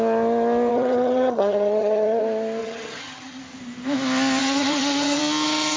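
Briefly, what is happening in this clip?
Rally cars at full throttle going past one after another. Each engine revs up in steps through quick upshifts and fades as the car moves away.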